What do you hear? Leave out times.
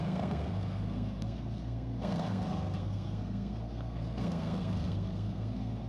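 Large truck-mounted wood chipper running under heavy load as a whole tree trunk is chipped.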